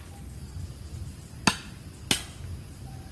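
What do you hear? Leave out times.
A hand blade chopping at a wooden post.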